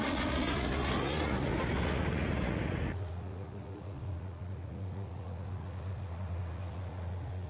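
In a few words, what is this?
aircraft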